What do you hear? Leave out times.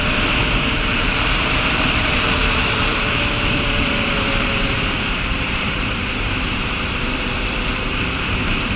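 Honda 420 ATV's single-cylinder four-stroke engine running at speed, its pitch rising and falling with the throttle, with wind rushing over the microphone.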